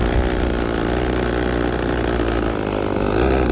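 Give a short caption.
Small two-stroke pocket bike engine running under riding load, its pitch rising and falling as the throttle is worked; the rider found it low on power.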